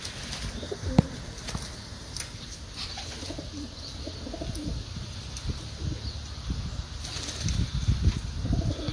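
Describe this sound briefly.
Flock of racing pigeons cooing on a loft roof, with a few sharp taps and some wing flapping.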